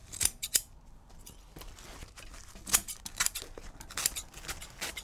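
Scissors snipping through burlap, trimming its excess from a seat's edge: a string of irregular sharp snips.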